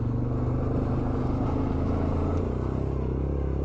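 Yamaha Grizzly 700 ATV's single-cylinder four-stroke engine running steadily under way on a trail; its note shifts about two-thirds of the way through.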